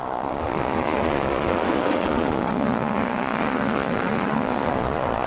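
An engine running under a loud rushing noise that swells about half a second in, with a steady low hum and a faint high whine through the middle.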